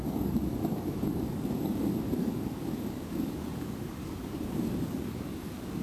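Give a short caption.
Thunder rumbling: it starts abruptly.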